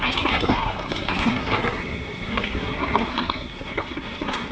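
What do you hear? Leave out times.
Mountain bike riding fast down a dirt singletrack strewn with dry leaves and rocks: a steady noise of tyres rolling over the ground, broken by frequent sharp knocks and rattles as the bike hits bumps.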